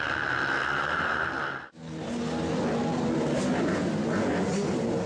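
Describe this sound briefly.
Flat-track racing motorcycle engines revving hard, rising and falling through the corners, heard in several short clips that cut off abruptly one into the next.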